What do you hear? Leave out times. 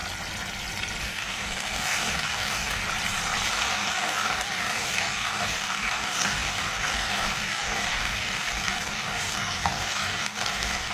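Whole spices frying in hot oil in a pan, crackling lightly.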